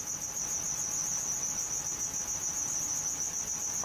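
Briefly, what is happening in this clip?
A steady, high-pitched cricket-like trill, pulsing rapidly and unbroken, with a couple of faint ticks.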